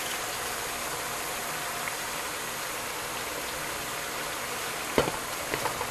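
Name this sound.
frying food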